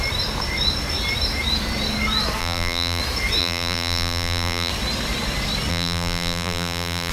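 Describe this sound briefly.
Outdoor park ambience.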